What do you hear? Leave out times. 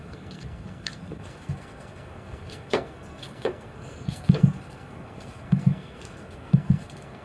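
A kitchen knife cutting a cauliflower head apart on a wooden cutting board: crisp snaps and cracks as the stalks and florets split.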